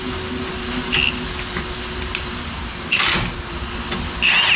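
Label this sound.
power tool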